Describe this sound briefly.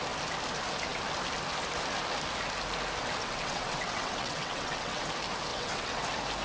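Light rain falling: a steady, even pitter-patter with single drops standing out here and there.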